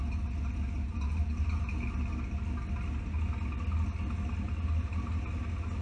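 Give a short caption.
Carbureted V8 in an old gasser idling steadily. It is being tuned after a new electric fuel pump was fitted.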